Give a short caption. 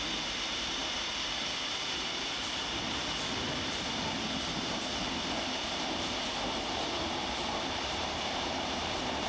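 Electric commuter train running along the platform of an underground station: a steady rumble and hiss with a high whine, echoing off the tunnel walls.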